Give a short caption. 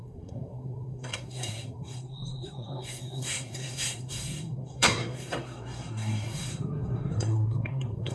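Fried egg pakoras being set down on a ceramic plate: scattered soft taps and rustles.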